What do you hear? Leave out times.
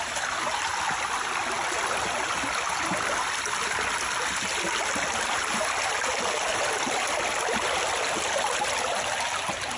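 Steady rushing outdoor noise like a running stream.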